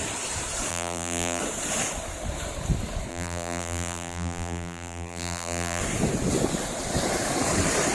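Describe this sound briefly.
Surf washing onto a sandy beach, with wind buffeting the phone's microphone in low gusts.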